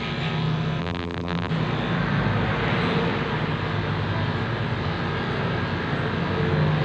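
Corded electric pet clippers running steadily with a low buzz as they shave through a dog's long coat.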